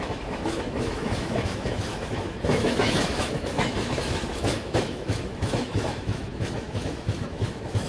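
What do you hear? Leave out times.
Running noise of a moving express passenger train heard from a coach window: steady rumble with the wheels clicking and clattering over rail joints and points at speed.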